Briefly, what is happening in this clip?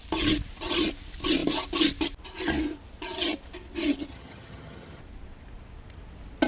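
Sliced onions frying in hot oil in a large iron kadai, sizzling steadily.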